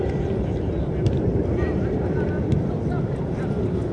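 Footballs being kicked on an artificial-turf pitch, two sharp thuds about a second and three seconds in, over a steady low rumble and faint distant shouts of players.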